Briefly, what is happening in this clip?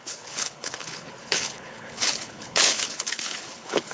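Irregular scuffs, rustles and knocks of someone walking through grass and climbing into a vehicle with the camera in hand.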